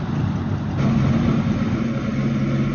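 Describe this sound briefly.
Hot rod coupe's engine running as the car rolls slowly past.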